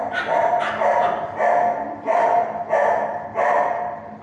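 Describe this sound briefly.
Dog barking in a shelter kennel.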